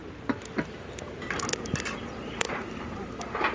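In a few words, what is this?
pouring water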